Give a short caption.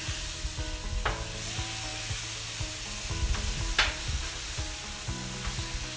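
Pork chops sizzling on a hot Blackstone flat-top steel griddle, a steady frying hiss. A few sharp clicks of tongs against the steel come as the chops are turned.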